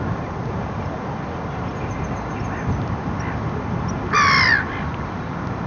Soundscapes > Urban
A recording at a park in Lichfield city centre using Roland CS-10EMs and a zoom H6 Studio.
ambience, field-recording, lichfield, park